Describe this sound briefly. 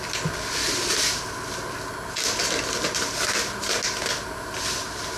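A paper packet being handled and opened: crinkling and rustling with irregular sharp clicks and crackles.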